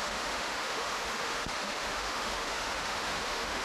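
A river flowing: a steady hiss of rushing water. A single sharp tap cuts through it a little under one and a half seconds in.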